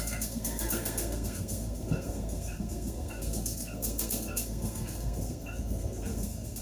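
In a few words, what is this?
bird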